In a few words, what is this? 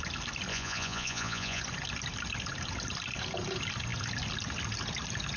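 water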